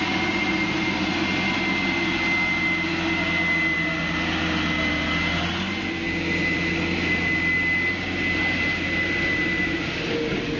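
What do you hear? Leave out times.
Loaded Mitsubishi Fuso diesel truck engine running as the truck crawls past over the rough dirt road.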